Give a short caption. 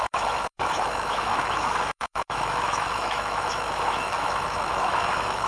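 Steady outdoor background hiss picked up by a bush webcam microphone.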